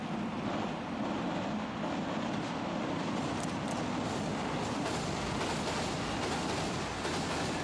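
Electric train passing on the Kintetsu Minami Osaka Line over a railway bridge: a loud, steady rumble with the clack of wheels over rail joints through the middle and later part. It fades near the end.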